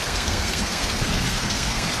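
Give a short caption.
Heavy rain pouring steadily onto a roof, a dense even hiss.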